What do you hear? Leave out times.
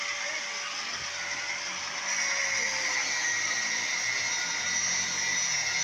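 Handheld angle grinder with a cutting disc running and cutting through steel rebar: a steady high whine with a grinding hiss.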